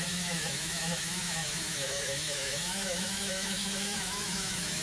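Power drill spinning a wheel against the metal to scrub old gasket and sealant off a Crusader 270 engine's intake mating surface. The motor hums steadily with a hiss from the wheel, its pitch wavering with the load and rising about two and a half seconds in.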